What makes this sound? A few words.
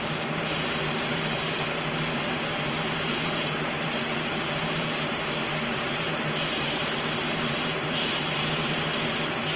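airbrush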